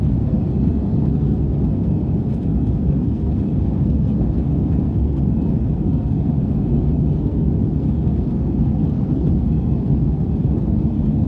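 Steady cabin noise of an Airbus A320-200 in the climb after takeoff: a low, even rumble of engines and airflow heard inside the cabin.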